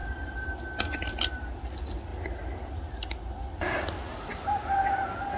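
A rooster crowing faintly, a long held crow in the second half, against near quiet. A few light clicks about a second in.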